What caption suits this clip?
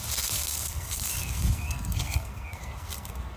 Soundscapes > Nature
Walking on Leaves
Me walking on a bunch of crunchy leaves in a park in Brazil. It was a Friday morning, so it was very quiet. I was recordind a short film with some friends (you can hear them clapping and cheering towards the end #0:16 is when they start) and needed to get some stepping sounds. I recorded this on the voice memos app on my phone.
Field-Recording, Steps, People, Birds, Walking, Grass